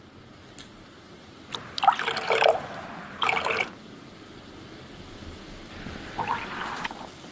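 Liquid poured from a plastic bottle into a stainless-steel mixing bowl of liquid, splashing and gurgling in three short bursts.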